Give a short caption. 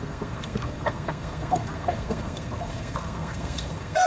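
A flock of chickens clucking softly in short, scattered calls over a steady low hum.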